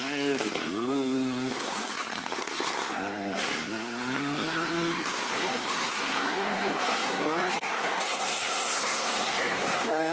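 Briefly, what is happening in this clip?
Rally cars at race pace on a forest stage, among them a Peugeot 208 and a Škoda Fabia, passing in turn. Their engines rev hard, the pitch climbing and dropping with each gear change and lift.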